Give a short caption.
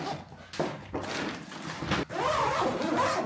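Packing sounds from a bike travel case.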